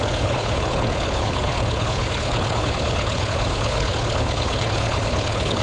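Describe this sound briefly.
A 1955 Piper Tri-Pacer's propeller engine idling steadily while the plane taxis at low power.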